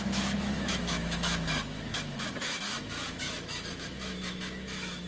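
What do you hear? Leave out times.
Engine of a short-wheelbase Toyota Land Cruiser 70-series 4x4 pulling up a steep dirt track, its pitch rising and falling with the throttle and fading as it drives away, over many sharp crackles.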